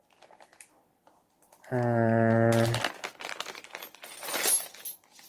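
A man's drawn-out, flat hum of hesitation for about a second. Then crinkling packaging and small clicks as the Monopoly playing pieces are handled.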